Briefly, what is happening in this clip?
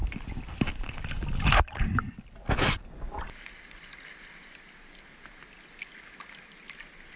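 Seawater sloshing and splashing around an action camera at the sea surface.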